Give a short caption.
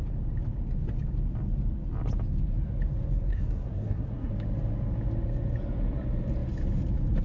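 A car's interior while driving: a steady low rumble of engine and road noise, with scattered faint clicks.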